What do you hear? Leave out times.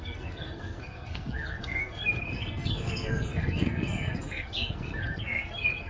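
Many small songbirds chirping and calling in quick, overlapping notes, over a steady low background rumble.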